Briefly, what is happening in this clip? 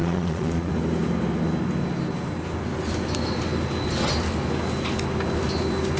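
Interior sound of a Neoplan AN460LF dual-mode articulated bus under way on its Detroit Diesel Series 60 engine.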